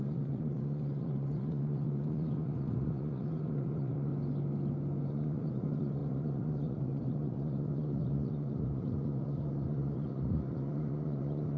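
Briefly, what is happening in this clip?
Steady low mechanical hum, like a motor running, with faint hoofbeats of a trotting pair of carriage horses.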